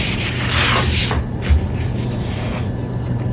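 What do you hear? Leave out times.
Pages of a paperback photobook being turned and smoothed by hand.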